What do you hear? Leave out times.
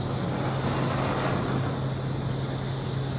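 Steady room background: a low hum under an even high hiss, with no distinct events.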